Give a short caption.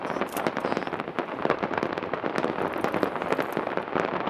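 Fireworks firing continuously: a dense, unbroken crackle of many small rapid reports at a steady level.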